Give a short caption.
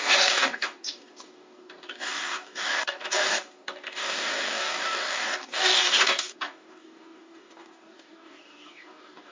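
Several short bursts of a cordless power tool working the truck's sheet-metal body.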